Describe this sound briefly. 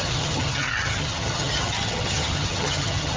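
Kopchang (beef intestines) sizzling on a tabletop grill, a steady frying hiss over a low hum.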